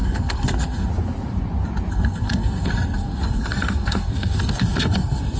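Scattered light plastic clicks and taps as a new turn-signal switch stalk is pushed into its socket on a Jeep Grand Cherokee's steering column, over a faint low background rumble.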